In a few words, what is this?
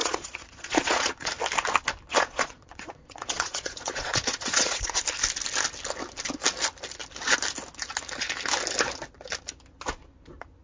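card pack wrapper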